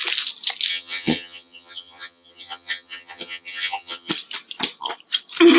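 Two people chewing crispy fried food, with many small sharp crunches and crackles. A woman's voice comes in briefly near the end, louder than the chewing.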